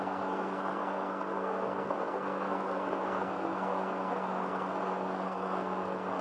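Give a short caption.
Two-stroke microlight engine and propeller running at low power while taxiing on grass.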